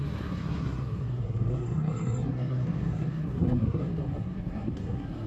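Small engines of a motor scooter and an auto-rickshaw running close by in street traffic, a steady low engine hum throughout.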